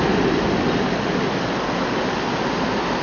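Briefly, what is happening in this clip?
River water running over stones in a shallow, rocky riffle.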